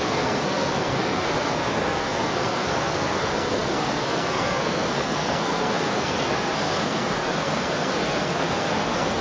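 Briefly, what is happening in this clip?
Whitewater rapids rushing steadily.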